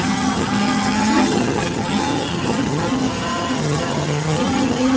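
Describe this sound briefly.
Petrol string trimmer running.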